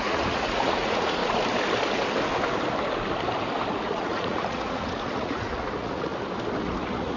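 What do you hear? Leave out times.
Mountain waterfall rushing down a rocky gully, a steady roar of water.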